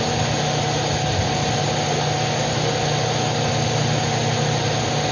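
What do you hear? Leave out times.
Steady whirring hum of an electric fan, with an occasional faint click.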